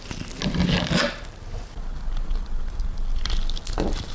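Short bursts of crinkling and rustling as soft metal epoxy tubes are handled and squeezed with gloved hands, once about a second in and again near the end.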